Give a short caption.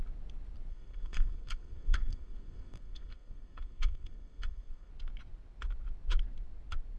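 Rapid, irregular plastic clicks and clacks of magazines being seated, pulled and turned in an airsoft M4 replica fitted with a star-shaped multi-magazine cluster, with a low rumble underneath.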